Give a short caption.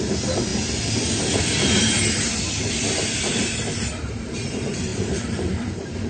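Loaded coal hoppers of a freight train rolling past: a steady rumble of steel wheels on rail, with high-pitched wheel squeal that swells at times and a few sharp clacks.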